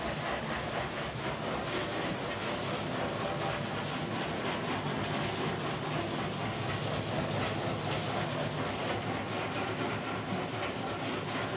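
Candlenut-cracking machine running, with a steady, dense clatter of nuts and shells rattling through it.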